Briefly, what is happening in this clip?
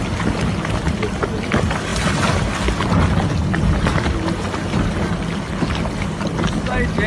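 Wind buffeting the microphone over choppy sea, with water lapping and splashing.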